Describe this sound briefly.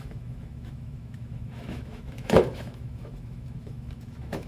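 Cardboard shipping box being handled and opened on a table: scattered knocks and thumps as it is set down and turned.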